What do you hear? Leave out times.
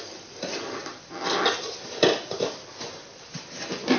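Metal tire irons clinking and knocking against a spoked aluminum dirt bike rim as the tire bead is levered on: a handful of scattered sharp clinks.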